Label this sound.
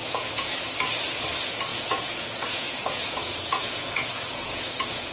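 stir-frying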